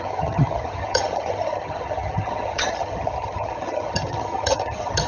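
Oil paint being mixed on a palette: several light, sharp taps and clicks of the mixing tool against the palette, spaced a second or so apart, over a faint steady hum.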